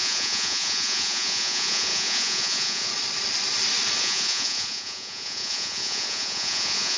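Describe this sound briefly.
Automated arc welding of a motorbike silencer.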